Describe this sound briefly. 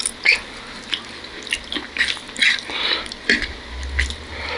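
Close-up eating sounds: wet chewing and mouth smacks, with fingers squishing rice and curry on a plate. Scattered short, sharp clicks.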